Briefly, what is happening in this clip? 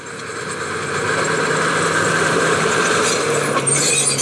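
Heavy construction machinery running, its engine tone stepping up and down.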